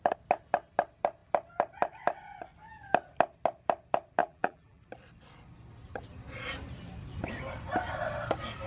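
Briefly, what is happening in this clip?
Cleaver chopping soaked dried sweet peppers on a thick wooden chopping board.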